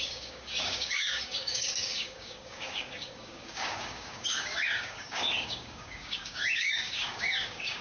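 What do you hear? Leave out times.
Mixed aviary of budgerigars, lovebirds and finches chirping.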